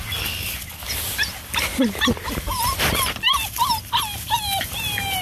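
Young lemon beagle puppies whining and yipping in a string of short calls that fall in pitch, starting about two seconds in. There is a single sharp knock midway.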